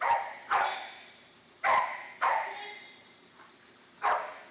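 A dog barking five times, in two pairs and then a single bark, each bark ringing on in a long echo off a large bare hall.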